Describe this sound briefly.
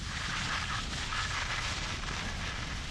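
Heavy wind rumble on the microphone while skiing fast downhill, with the hiss of skis sliding and scraping over packed, groomed snow.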